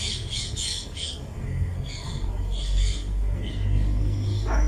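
Whiteboard marker squeaking and scratching across the board in quick short strokes, in groups. A thin high squeak is held for about a second near the end.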